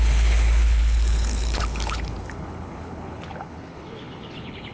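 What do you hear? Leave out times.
River-water ambience.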